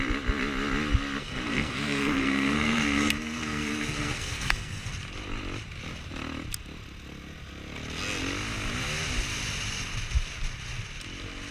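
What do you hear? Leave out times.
Enduro dirt bike engine heard close up from the bike itself, revving hard and easing off again and again as it is ridden over rough trail, with the throttle briefly shut a few times.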